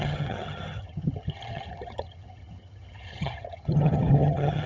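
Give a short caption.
A diver breathing underwater.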